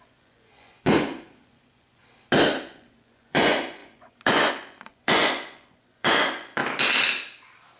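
A 24-ounce framing hammer striking a powder-coated cast lead bullet against a concrete floor seven times, about a second apart, flattening it. Each blow is a sharp strike that dies away quickly.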